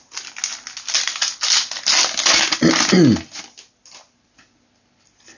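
Foil wrapper of a Panini FIFA 365 trading-card packet being crinkled and torn open, with the rustling loudest one and a half to two and a half seconds in.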